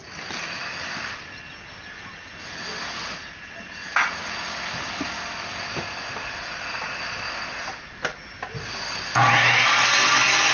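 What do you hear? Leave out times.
Electric power saw cutting into a wooden door header.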